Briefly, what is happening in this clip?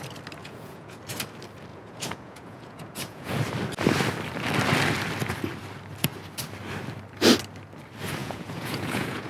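Pitching a 3F UL Gear tent: its nylon fabric rustling and its poles and clips clicking as it is handled.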